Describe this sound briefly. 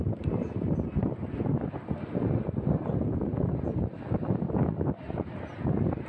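Wind buffeting the camera's microphone in a gusting, uneven rumble, mixed with the rustle and scrape of a jacket rubbing over the microphone.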